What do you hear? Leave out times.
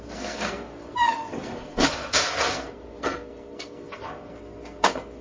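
Off-camera handling noises.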